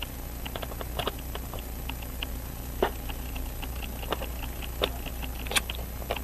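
Light, irregular metal clicks and taps of a fine watchmaker's screwdriver working at the plate of a Hamilton 916 pocket watch movement, a few of them sharper, while the plate is eased back onto the wheel pivots.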